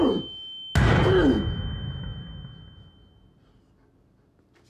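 Two pistol shots about a second apart, the second dying away in echo over a couple of seconds, with a high steady ringing tone that fades out with it.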